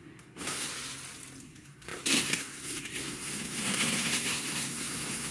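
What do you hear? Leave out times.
Small squares of cut-up cardboard rattling and rustling as they are dropped by the handful into a foil-lined wooden box, in several short bursts.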